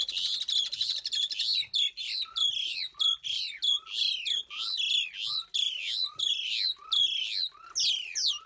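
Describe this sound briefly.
Asian pied starlings (jalak suren) calling.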